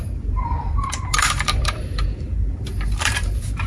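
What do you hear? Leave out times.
Small, irregular clicks and snaps of a die-cast metal toy ambulance's hinged rear door and bonnet being opened and pressed shut by hand.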